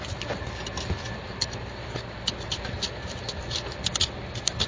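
Fillet knife slicing along a Spanish mackerel on a plastic cutting board: a run of small irregular ticks and crackles as the blade cuts through the fish, over a faint low hum.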